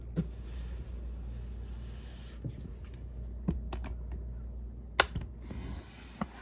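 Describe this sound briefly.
Angled paintbrush stroking paint onto a textured wall, a soft brushing hiss, with a few scattered light clicks and taps.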